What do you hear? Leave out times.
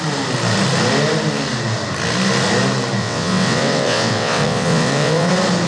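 Several small demolition-derby cars' engines revving up and down over and over, overlapping, as the cars drive and ram one another.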